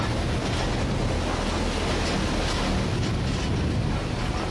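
Car driving slowly on a rough unpaved road, heard from inside the cabin: a steady engine drone under broad road and tyre noise.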